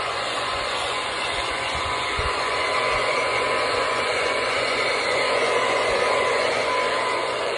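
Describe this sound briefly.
Handheld hair dryer blowing steadily, a rush of air with a thin steady whine from its motor, and a couple of dull low bumps.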